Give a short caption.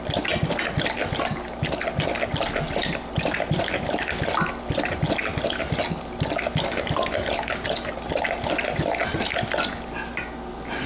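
Old English Sheepdog puppy lapping water from a metal bowl.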